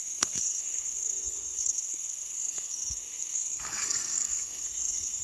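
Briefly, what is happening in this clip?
A chorus of insects trilling steadily at a high pitch, with an even pulsing rhythm.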